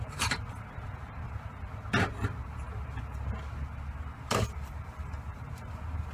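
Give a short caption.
A handful of sharp clicks or knocks at irregular intervals, over a low steady hum.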